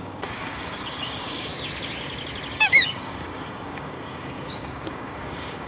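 Wild birds singing and chirping in the background, with one louder, short two-note call about halfway through.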